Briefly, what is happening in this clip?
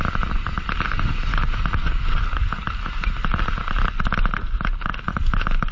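Mountain bike ridden over a dirt trail: continuous tyre and rolling noise full of small rattles and knocks from the bike, with wind buffeting the microphone as a heavy low rumble.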